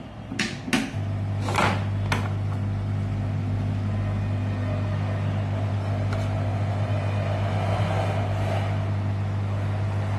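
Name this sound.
hot air gun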